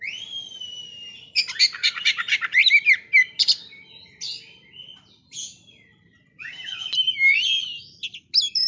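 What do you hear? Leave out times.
Oriental magpie-robin singing in phrases of varied whistles, rapid trills and rising and falling sweeps, broken by short pauses.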